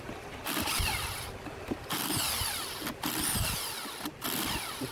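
Power drill-driver running wood screws through a metal lathe faceplate into a turned wooden blank, in four short runs of about a second each, its pitch sliding down during the runs.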